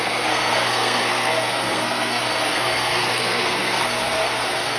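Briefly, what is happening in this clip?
Hart Pet Grade upright vacuum cleaner running steadily while it is pushed over carpet: an even motor hum with a faint steady whine.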